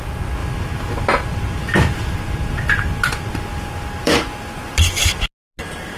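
A few light clicks and taps of small objects set down on a worktable, about five in all, the loudest about four seconds in, with a short cluster just before the sound cuts out for a moment.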